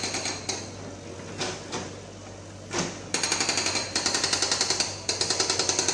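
Excavator-mounted hydraulic breaker hammering concrete pavement: a few separate knocks, then from about halfway on rapid runs of blows, about ten a second, that stop and start again several times.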